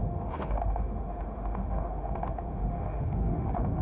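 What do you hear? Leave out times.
Steady rumble of wind on the microphone and rolling noise from a moving ride over paving, with scattered light clicks and rattles.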